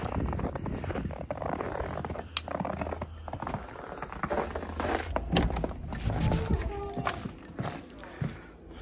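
Footsteps crunching through deep snow, then a few clicks and knocks as a house door is opened.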